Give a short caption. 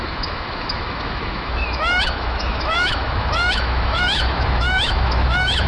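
Wood duck hen crying, each cry a quick falling call.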